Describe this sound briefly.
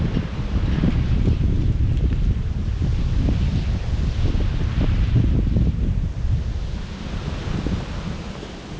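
Wind buffeting the microphone in gusts, a low rumble that swells and fades.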